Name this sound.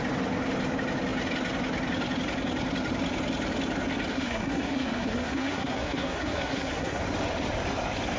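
diesel locomotive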